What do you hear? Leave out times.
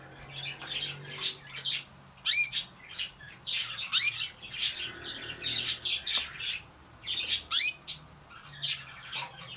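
Domestic canaries chirping and tweeting in their cage, short high chirps coming in quick runs with a few sliding notes.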